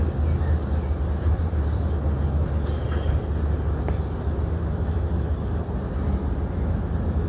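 Steady low rumble of wind buffeting the microphone outdoors, with no distinct event.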